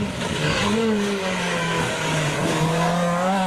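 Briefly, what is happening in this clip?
Rally cars' engines revving hard past the microphone one after another, the pitch climbing and dropping with each gear change, with tyres squealing through the corners. The sound changes abruptly several times as one car gives way to the next.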